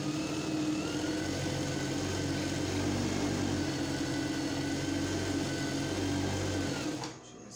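Industrial lockstitch sewing machine running at a steady speed while stitching satin ribbon onto tulle, with a faint whine over the motor. It stops suddenly about six and a half seconds in.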